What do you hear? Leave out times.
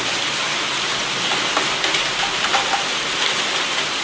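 Steady rain falling.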